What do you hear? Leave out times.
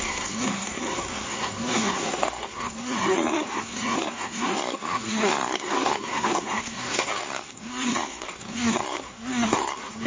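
String trimmer (strimmer) running with its head down in a trug of wet leaves, shredding them for mulch.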